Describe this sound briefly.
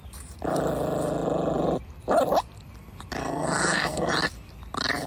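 Puppy growling over an apple it is chewing.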